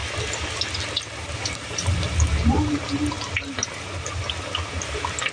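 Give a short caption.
Pakoras deep-frying in hot oil in a large karahi: a steady sizzle with scattered small crackles.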